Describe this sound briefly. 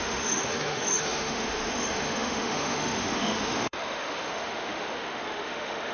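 Road traffic by a kerbside drop-off: a steady hum of vehicle engines and tyres.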